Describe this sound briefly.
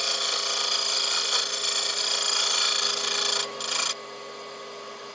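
A lathe facing the inlet of a cast aluminium Holset H1C compressor housing. The tool makes a loud, hissy cutting noise in three long passes with short breaks between them.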